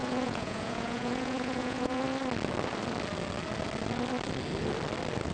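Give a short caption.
5-inch FPV quadcopter's 2205 2300kv brushless motors and three-blade props in flight: a whine that glides up and down in pitch as the throttle changes, over a steady rushing hiss.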